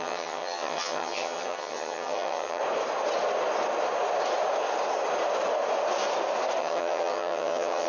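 Running noise of the Umisachi Yamasachi sightseeing diesel railcar heard from inside the carriage: a steady rumble of wheels on rail with a few sharp clicks early on, growing louder from about two and a half seconds in.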